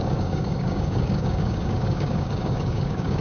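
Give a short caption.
Ford Model A four-cylinder flathead engine heard from inside the cabin while the car drives along, with road noise.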